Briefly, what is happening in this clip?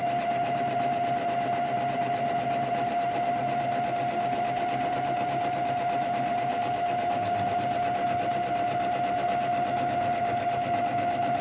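Domestic electric sewing machine stitching a narrow hem along the edge of a sheer fabric ruffle: a steady motor whine with rapid needle strokes.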